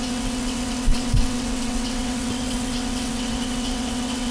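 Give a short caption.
A steady electrical hum with a few pairs of dull low thumps.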